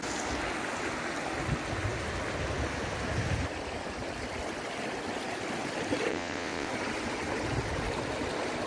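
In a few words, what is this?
stream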